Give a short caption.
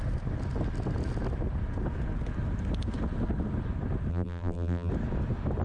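Wind buffeting the microphone of a camera riding along on a road bicycle, a steady low rumble with the hiss of tyres on the road.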